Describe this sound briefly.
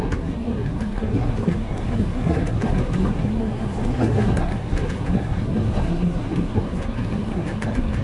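Scania P360 dump truck driving unladen, its diesel engine running steadily with a constant low drone, with frequent small rattles and knocks from the truck.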